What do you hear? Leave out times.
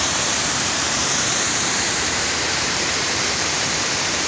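Muddy hill-torrent water rushing steadily through a concrete weir outlet and over its spillway.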